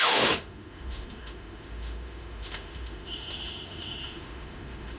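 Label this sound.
handling noise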